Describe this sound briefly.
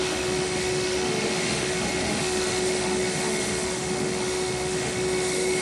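Airbus A320-232's IAE V2500 turbofan engines running at taxi idle as the airliner taxis past.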